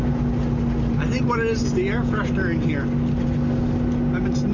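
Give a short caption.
Semi truck's diesel engine running under way, with steady engine drone and road noise.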